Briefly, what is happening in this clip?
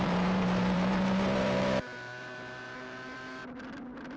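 Honda Civic Type R (FN2) 2.0-litre four-cylinder engine driven hard on track, its note holding at high revs and stepping up and down in pitch with gear changes and braking, over wind and tyre noise.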